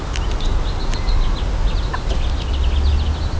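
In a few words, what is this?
songbird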